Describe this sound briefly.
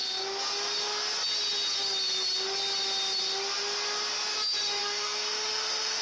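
CNC router's high-speed spindle running while a quarter-inch bit cuts parts, its pitch dipping each time the bit takes load, with a higher whine joining in at times.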